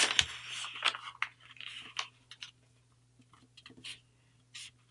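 A sheet of paper being folded and creased by hand: a rustle of paper in the first second or so, then scattered faint taps and rubs as the crease is pressed.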